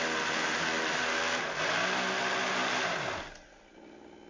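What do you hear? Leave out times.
Vitamix blender motor running at high speed, churning thick hummus as the tamper is pushed down through the lid.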